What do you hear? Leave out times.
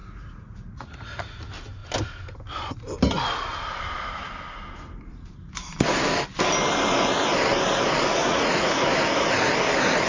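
Handheld gas torch hissing as its flame heats heat-shrink tubing on wiring.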